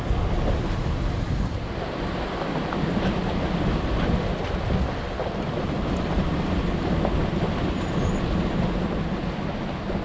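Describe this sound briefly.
4x4 vehicle driving along a rough dirt trail.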